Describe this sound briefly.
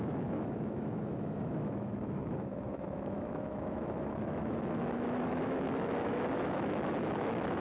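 Yamaha R1 sportbike engine running hard at track speed under heavy wind rush on an onboard camera microphone.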